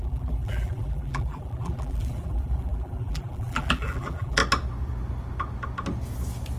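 Light metal clicks and ticks of a pry bar working at the old fork seal inside the aluminium fork slider of a 1977 Kawasaki KZ400, levering the seal up. The clicks come scattered, with a louder cluster about three and a half to four and a half seconds in.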